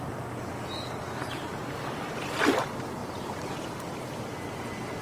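Steady wash of gentle surf and breeze at a beach, with a short louder noisy burst about halfway through.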